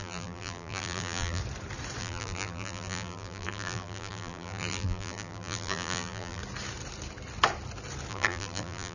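Metal spoon stirring and turning chunks of vegetables and beef in a speckled stone-coated pan, with soft scraping and a faint sizzle over a low steady hum. The spoon knocks against the pan with two sharp clinks near the end.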